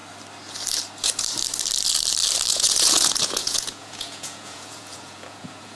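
Foil wrapper of a 2022 Panini Prizm football card pack being torn open and crinkled, from about half a second in until about three and a half seconds in.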